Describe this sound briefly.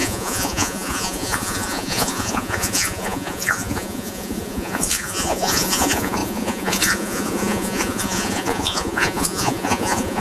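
Crisp dried gamtae seaweed sheets being bitten and chewed close to the microphone, with many small irregular crackles and crunches.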